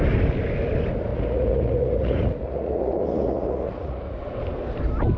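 Wind rushing over the microphone and longboard wheels rolling fast on asphalt during a downhill run, with a short falling squeal about four and a half seconds in.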